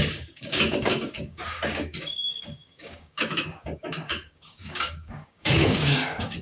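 Irregular clicks, knocks and rattles of hands working the wires and wire connectors at the end of a ceiling fluorescent light fixture while disconnecting it. A louder rustling scrape comes about five and a half seconds in.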